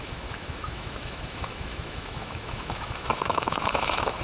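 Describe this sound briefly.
A gill net with fish caught in it being hauled in and handled by hand, crackling and rustling.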